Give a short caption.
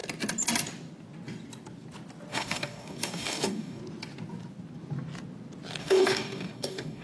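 Wooden lottery drum being handled.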